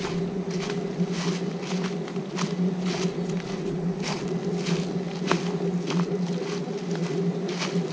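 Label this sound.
footsteps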